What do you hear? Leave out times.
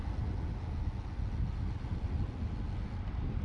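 Wind rushing over the microphone of a road bike's action camera at speed, a steady low rumble mixed with tyre and road noise.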